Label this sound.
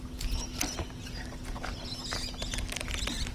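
water splash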